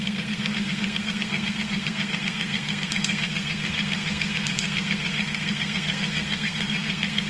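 Steady low mechanical hum with a fast, even flutter, like a small motor or fan running, and a couple of faint clicks about three and five seconds in.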